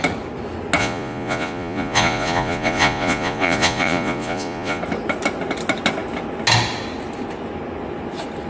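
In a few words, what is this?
ratchet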